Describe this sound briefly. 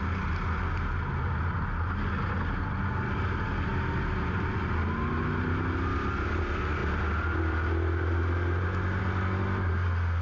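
A dirt-track sportsman modified's GM 602 crate small-block V8, heard from inside the cockpit, running loud and steady.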